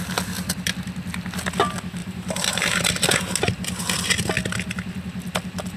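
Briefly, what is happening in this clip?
Hands squeezing and mixing shredded banana flower through a thick gram-flour batter in a steel bowl, giving a run of wet crackles, crunches and small clinks against the bowl.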